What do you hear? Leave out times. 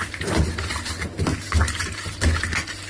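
Gloved hands mixing raw chicken wings in a wet egg, lemon and spice marinade in a glass bowl: irregular wet squelches and soft knocks.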